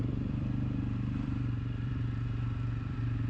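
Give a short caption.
ATV engine running steadily on the move.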